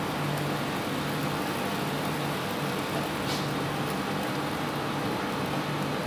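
Commercial kitchen machinery running: a steady machine hum with a low drone, with a brief faint hiss about halfway through.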